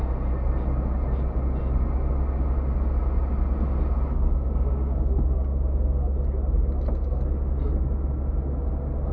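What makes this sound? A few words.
car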